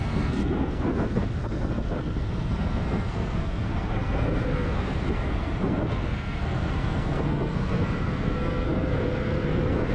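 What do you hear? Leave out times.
Motorcycle on the move, with wind buffeting the on-bike microphone over steady engine and road noise.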